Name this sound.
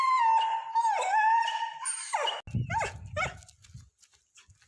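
dog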